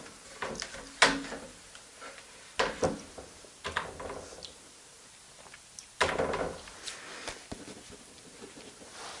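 A series of separate knocks and clicks from objects being handled, the sharpest a knock just over half a second in, with a longer, rougher handling noise about five and a half seconds in.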